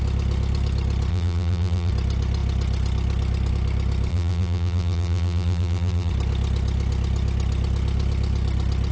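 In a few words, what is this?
engine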